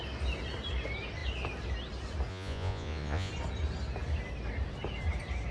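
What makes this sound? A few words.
bird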